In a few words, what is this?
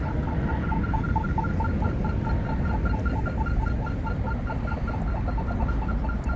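crossing signal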